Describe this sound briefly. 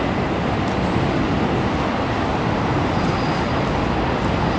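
A steady low rumble of heavy vehicle noise, even and unbroken, with no distinct passes or other events standing out.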